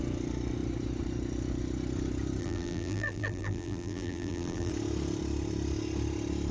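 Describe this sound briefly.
Honda quad bike (ATV) engine running steadily under way across soft sand, heard from the rider's own seat, with a deep rumble and a steady drone.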